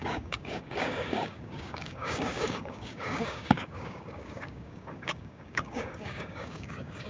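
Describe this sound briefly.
Close-up eating sounds: a person slurping and chewing noodles, with a plastic fork scraping on a banana leaf. Irregular soft rustles and clicks.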